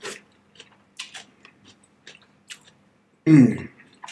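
Close-up chewing of a forkful of Caesar salad, with scattered short wet mouth clicks and smacks. About three and a half seconds in, a short hummed 'mm' of the voice.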